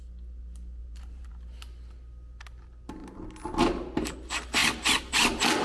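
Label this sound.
cordless driver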